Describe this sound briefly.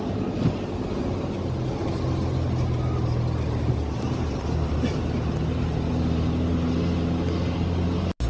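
Bus engine running steadily under load on a mountain climb, heard from inside the bus along with road noise.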